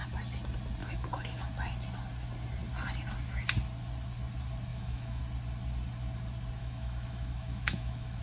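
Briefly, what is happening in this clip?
A handheld lighter being worked to light birthday candles.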